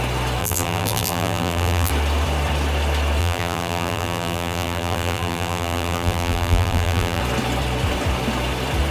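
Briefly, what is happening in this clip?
Water running steadily from a bathtub tap while a dog is being rinsed in the tub.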